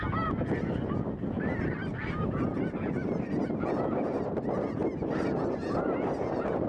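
A large flock of snow geese calling overhead: a dense chorus of many overlapping short, high honks with no pause. A low wind rumble on the microphone lies under the calls.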